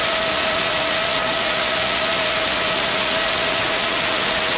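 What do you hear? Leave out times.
Electric ducted fan of an EF-16 RC jet running hard, heard from a camera on board: a steady high whine over loud rushing noise.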